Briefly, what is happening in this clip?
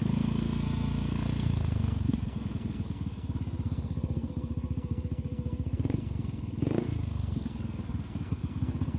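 Yamaha Mio i125 scooter's single-cylinder four-stroke engine idling steadily through a Spyker aftermarket exhaust.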